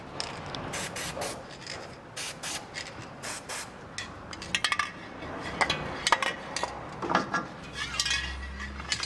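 Aerosol lubricant can sprayed in short bursts onto the threaded stud of a steering tie-rod end, among many sharp clicks and knocks.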